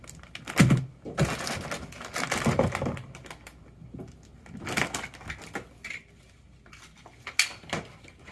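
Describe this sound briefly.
Crinkling and rustling of metallic foil gift bags and plastic-wrapped toys being handled and packed, with irregular clicks and knocks as items are picked up and dropped in.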